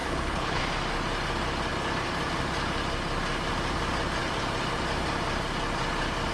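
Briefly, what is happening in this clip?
A fishing boat's engine running steadily at a constant speed, with a low, even throb.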